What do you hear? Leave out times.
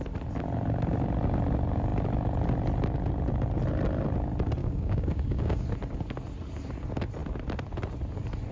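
Motorcycle engine running at road speed on a wet road, with heavy wind buffeting on the microphone.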